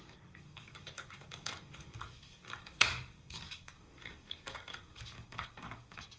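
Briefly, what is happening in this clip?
Laptop SO-DIMM memory modules being pushed into their slots and pressed down into the latches: a run of light plastic clicks and taps.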